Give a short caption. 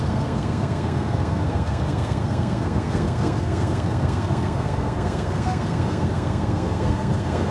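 Diesel locomotive 401Da-131 running steadily under way on the rails, with a steady low rumble and a thin steady whine over it, heard from its cab.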